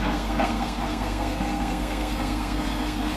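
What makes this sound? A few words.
excavator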